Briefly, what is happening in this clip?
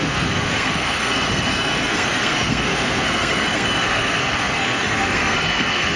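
Jet aircraft engine noise on an airport apron: a steady roar with a high whine.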